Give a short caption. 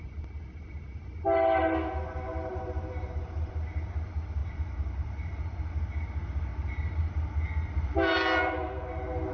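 A freight train led by GE AC44i diesel-electric locomotives approaches, its low engine rumble growing louder.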